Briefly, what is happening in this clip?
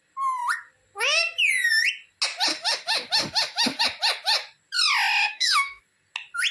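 Rose-ringed (ringneck) parakeet calling and chattering: a string of sharp, high-pitched calls that glide up and down, some of them speech-like.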